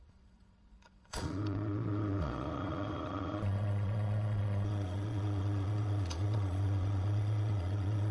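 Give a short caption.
Light clicks of a brass case being handled on a metal tool.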